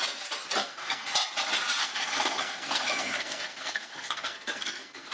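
Dishes and cutlery clattering and clinking loudly at a kitchen sink, many sharp clanks in quick succession, easing off near the end.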